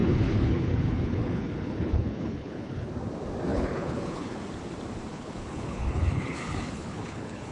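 Sea waves washing on a rocky shore, with wind gusting on the microphone.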